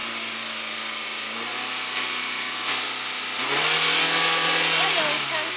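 Hyundai Accent four-cylinder engine running at raised revs while it burns off Seafoam engine cleaner. The engine note steps up twice, holds high for a while, then drops back toward idle near the end.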